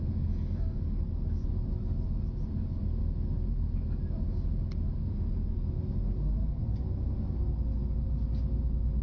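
Inside a DB Class 612 diesel multiple unit running at speed: steady low rumble of the diesel engines and wheels on the track, with a faint steady whine. A single sharp click about four and a half seconds in.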